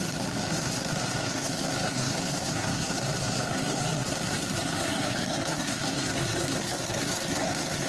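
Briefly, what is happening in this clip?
An engine running steadily at an even speed throughout, with a constant hum.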